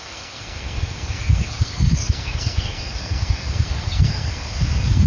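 Wind buffeting the microphone in low, irregular gusts that build from about half a second in and grow stronger toward the end, over a faint, steady, high hum of grass insects and a few faint chirps.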